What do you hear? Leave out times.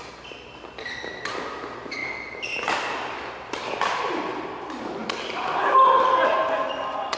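Badminton rally: several sharp hits of rackets striking the shuttlecock, spaced irregularly, echoing in a large hall, with voices in the background.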